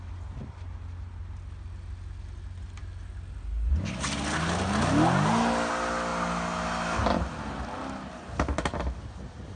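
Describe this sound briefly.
BMW sports sedan pulling out under hard throttle: after a low idle rumble.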